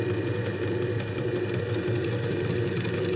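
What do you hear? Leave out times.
Motor-driven meat grinder running steadily, its belt pulley spinning with a constant hum that holds one pitch throughout.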